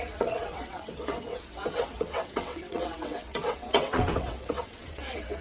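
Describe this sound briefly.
Chopped meat frying in a pan with a steady sizzle, stirred so that the utensil scrapes and clicks against the pan again and again.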